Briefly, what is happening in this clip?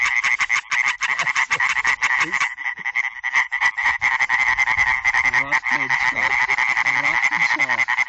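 European tree frog calling, a fast, continuous string of rasping pulses.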